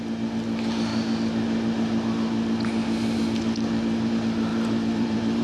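Steady low machine hum made of several even tones, pulsing slightly, with a couple of faint clicks partway through.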